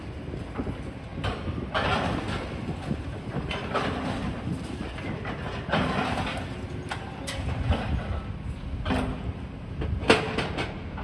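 Demolition excavators working: diesel engines running steadily under irregular metallic clanks and knocks from the machines and debris.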